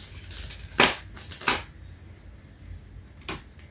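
Small clear plastic parts bag crinkling and rustling in the hands, with two sharper crackles about one and about two seconds in. Then a single light click.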